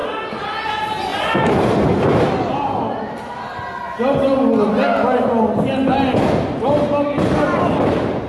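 Wrestlers' bodies hitting the wrestling ring mat: a heavy thud about a second in and more thuds later, amid shouting voices.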